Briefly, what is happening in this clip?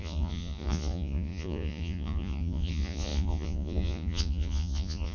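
Close-up eating sounds of two people eating rice and chicken curry by hand: chewing, lip smacks and small wet clicks as fingers work the rice on the plates, over a low steady hum.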